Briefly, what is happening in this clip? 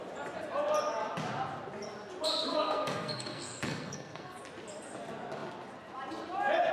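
Volleyball rally in a gymnasium: the ball is struck with sharp smacks again and again, among shouts from players and spectators, echoing in the large hall.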